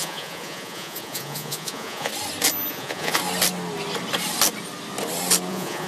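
Cordless drill-driver whirring in short runs as it drives screws into a TV's plastic back cover, with sharp clicks and taps of screws and tools in between.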